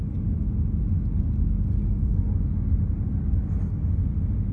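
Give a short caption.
Jet airliner cabin noise on final approach, heard from inside the cabin: a steady low rumble of engines and airflow over the extended flaps, with a constant hum under it.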